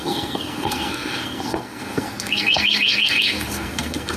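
A bird gives a quick run of about eight high chirps a little past the middle. Around it are a few sharp clicks from a screwdriver working the screws of a cover panel.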